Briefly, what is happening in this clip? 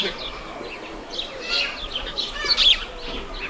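Birds chirping busily and without a break, with a few longer drawn-out calls from chickens.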